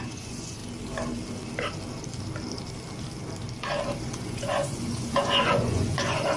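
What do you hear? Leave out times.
Butter sizzling as it melts in a hot frying pan, with a spatula scraping and pushing it around the pan.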